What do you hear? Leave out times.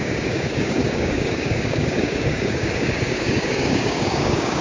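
Steady rush of a river in flood after heavy rain, with wind buffeting the microphone.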